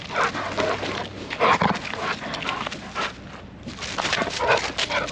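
A dog vocalising in short, irregular bursts.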